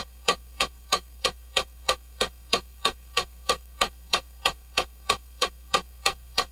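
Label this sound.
metronome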